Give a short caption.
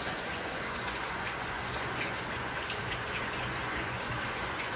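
Steady rushing of water, with a faint patter of drops throughout, like heavy rain or water running.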